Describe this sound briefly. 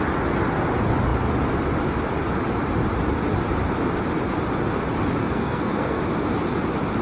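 The Daiya River rushing in a steady, even flow of water.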